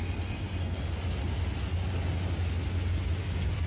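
Goods train of open freight wagons rolling past on the track below, a steady low rumble.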